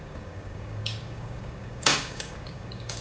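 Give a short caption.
A person chewing a soft rice dango with red-bean paste: faint mouth clicks and smacks.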